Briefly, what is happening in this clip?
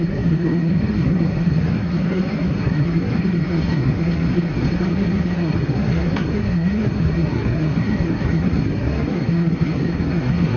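Steady cabin noise inside a Boeing 787-9 on the ground before takeoff: its GEnx engines running at idle under a constant low hum, with a few faint steady whines above it.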